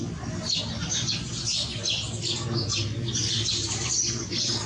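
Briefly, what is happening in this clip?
Many small birds chirping and twittering in quick, irregular short calls, over a faint low steady hum.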